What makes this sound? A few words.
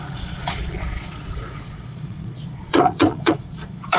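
fiber connector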